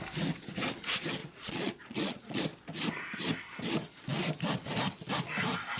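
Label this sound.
rasp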